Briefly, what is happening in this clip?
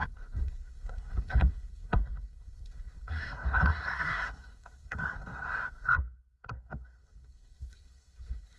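Irregular knocks and bumps on a plastic kayak and its camera mount while a catfish is landed and handled, with short bursts of noise between the knocks.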